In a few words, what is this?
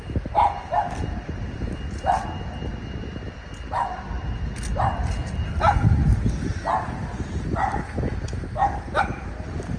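dog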